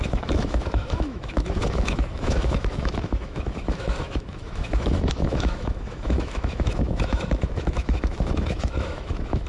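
Bicycle clattering and rattling on the move, with many irregular knocks from the bike and road and a steady rumble of wind on the microphone.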